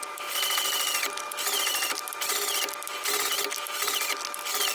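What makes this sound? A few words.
sewing machine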